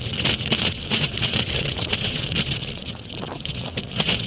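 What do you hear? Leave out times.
Steady rush of wind on a road bike's camera microphone, mixed with tyre and road rumble, while riding in a pack of racing cyclists. Several sharp clicks or knocks break through.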